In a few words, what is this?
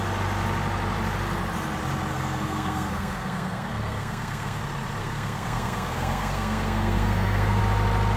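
wheel loader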